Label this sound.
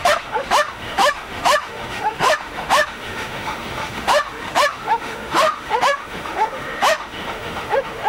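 dog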